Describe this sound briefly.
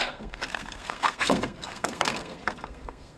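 Nylon stuff sack rustling and lightweight metal frame parts and poles clattering as folding camping gear is unpacked by hand.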